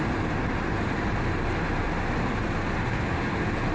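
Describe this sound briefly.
Steady running noise of a water refilling station's multi-nozzle bottle-filling machine.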